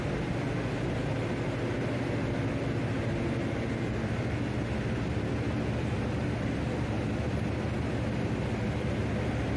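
Steady machine hum with an even rushing noise underneath, unchanging throughout.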